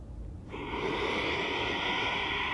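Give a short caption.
A woman's audible yoga breathing, timed to her movement. A short hissing inhale.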